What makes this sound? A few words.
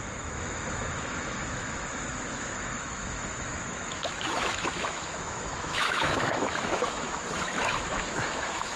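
kayak paddle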